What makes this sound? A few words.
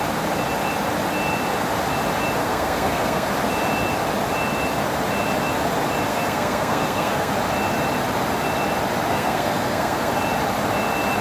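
reversing alarm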